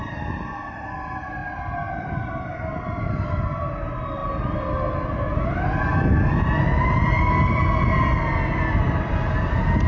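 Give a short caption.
Fire truck siren wailing as the ladder truck passes.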